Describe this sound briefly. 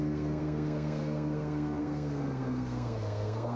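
Outboard motor of a water-jet inflatable boat running under steady load, over the rush of river rapids.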